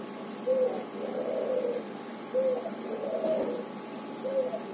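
A dove cooing over and over, a short note then a longer wavering one, about every two seconds.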